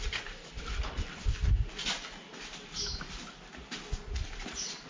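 Footsteps and scuffs on a gritty concrete floor, with low thumps and clicks, and two short, high bird chirps about three and five seconds in.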